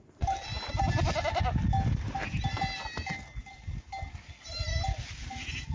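Goats bleating a few times, with a small bell ringing in short repeated notes.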